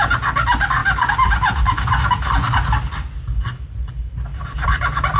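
Cotton swab dipped in alcohol scrubbing a camera's circuit board in rapid back-and-forth strokes, a faint scratchy rubbing. It stops for about a second and a half, then starts again near the end. The board is being cleaned of moisture damage.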